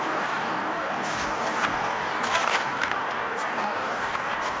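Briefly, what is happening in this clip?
Pea gravel crunching underfoot as a small dog shifts about on it.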